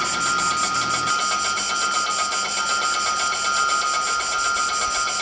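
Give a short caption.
Electric station bell ringing continuously at a railway passing point, a steady metallic ringing that does not break. Such a bell warns of an approaching train.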